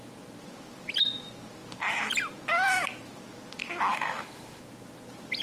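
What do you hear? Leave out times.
Blue budgerigar chattering: about seven short bursts of chirps and warbling notes, some gliding in pitch, with a few sharp clicks between them.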